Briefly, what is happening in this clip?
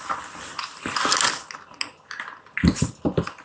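Two kittens play-fighting on a corrugated cardboard scratcher: irregular scratching and scuffling of claws and paws on the cardboard.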